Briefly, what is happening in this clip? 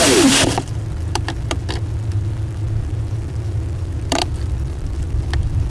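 Model aeroplane's motor winding down after landing.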